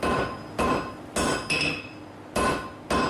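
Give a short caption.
A 4-pound hand hammer striking white-hot steel cable on the anvil.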